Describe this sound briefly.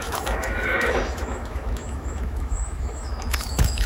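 A Shiba Inu biting and chewing dry bamboo-grass (sasa) leaves: irregular crisp crunches and leaf rustling.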